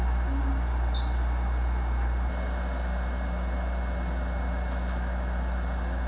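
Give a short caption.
Desktop laser cutter running with its fans, a steady low hum with a deep drone underneath.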